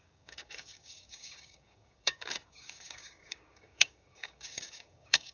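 Thin metal sheets of a Stormin cone stove windshield being handled and slotted together: light scraping and rubbing of the metal, with a few sharp clicks, the loudest about four seconds in.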